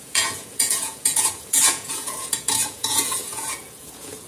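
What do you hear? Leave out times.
A spatula scraping and knocking against the pressure cooker pot in irregular strokes as mutton is stirred and browned in spices, over a faint sizzle of the meat frying.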